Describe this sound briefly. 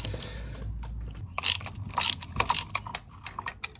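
Ratchet with a spark-plug socket clicking as a spark plug is unscrewed from its plug well.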